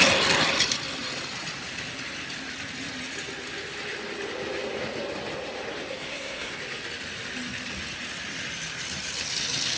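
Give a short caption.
Battery-powered Plarail toy Shinkansen trains running on plastic track.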